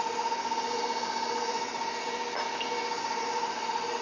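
KitchenAid stand mixer running at medium-high speed, around setting 4, its motor giving a steady whine as it beats thin cupcake batter while an egg is mixed in. A single light click comes about two and a half seconds in.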